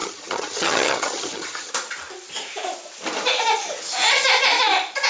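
A young child's voice, laughing and babbling, in the second half. About a second in there is a short rustle of the big cardboard box being handled.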